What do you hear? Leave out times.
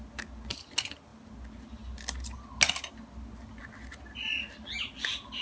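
Ribbon strips crinkling and clicking under the fingers as they are tucked through the weave and pulled tight, in scattered short bursts with a few sharp clicks.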